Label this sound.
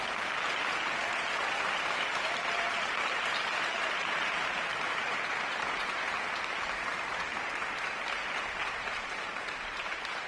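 applause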